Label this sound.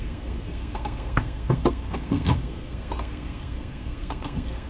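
computer keyboard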